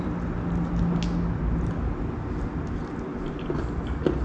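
A spoon scraping and tapping in a bowl of Greek yogurt and granola, with soft eating sounds: a few small clicks, including one about a second in and one near the end. A faint steady hum runs under the first two seconds.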